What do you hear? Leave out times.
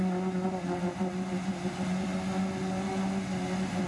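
Suzuki Samurai's engine revving hard and held at high revs as it churns through a deep mud hole.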